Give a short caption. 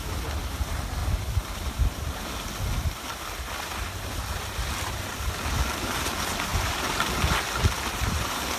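Skis sliding over packed, groomed snow with a steady scraping hiss.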